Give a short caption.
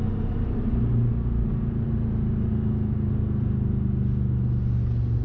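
2021 RAM 1500 TRX's supercharged 6.2-litre Hemi V8 running while the truck is driven.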